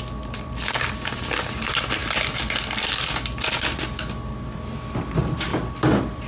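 Crinkling of a paper packet of instant pudding mix being shaken and tapped out over a mixing bowl, for about four seconds, then a single thump about six seconds in.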